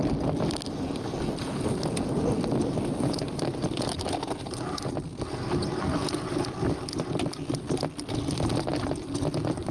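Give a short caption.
Mountain bike riding over a dirt and gravel trail: tyres crunching over the ground, with frequent sharp clicks and rattles from the bike and wind buffeting the microphone.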